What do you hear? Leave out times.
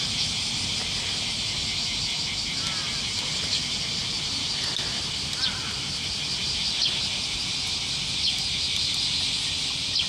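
Steady high-pitched insect chorus of a summer day, with a dozen or so brief sharp ticks scattered through it.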